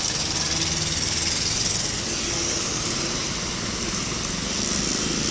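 Steady outdoor background noise, a low rumble with hiss and nothing distinct standing out.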